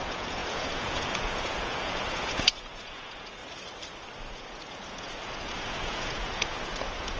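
Steady rushing weather noise on the nest camera's microphone, with a few faint ticks. A sharp click comes a little under two and a half seconds in, after which the noise is quieter.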